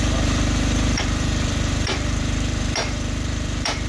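Four hammer blows on metal with a bright ring, about one a second, over an engine running steadily that eases off slightly about a second in.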